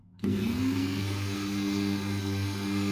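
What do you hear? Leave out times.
Dremel rotary tool with a small abrasive wheel, grinding the blue patina off a brass plaque's raised relief down to bare metal.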